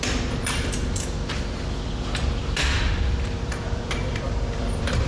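Torque wrench on a trailer's wheel nuts: a few sharp metallic clicks and clunks as the socket is fitted and the wrench is pulled, with the largest knock about two and a half seconds in. The nuts are being checked to their torque setting.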